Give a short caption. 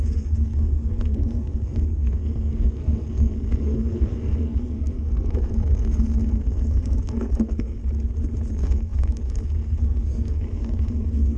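Mountain bike rolling over a dirt and gravel forest track, heard through the handlebar-mounted camera: a steady rumble of tyres and frame vibration.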